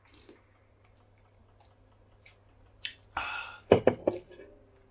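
A man drinking from an aluminium can: quiet sips and swallows, then about three seconds in a breathy exhale followed by two sharp knocks as the can is set down. A faint steady hum and faint ticking sit underneath.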